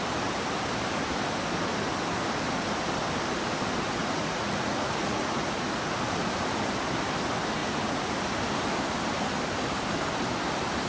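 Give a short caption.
Whitewater rapids of a steep, rocky creek rushing over boulders and ledges: a steady, unbroken rush of water.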